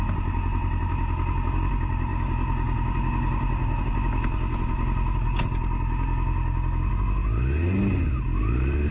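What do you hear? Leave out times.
Yamaha sport motorcycle engine idling steadily.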